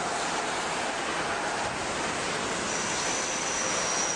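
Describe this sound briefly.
Train passing a grade crossing, its wheels running loud and steady over the rails.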